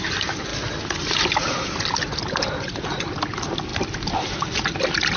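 Bare hands squelching and sloshing in wet mud and muddy water, with many small, scattered wet clicks and splashes.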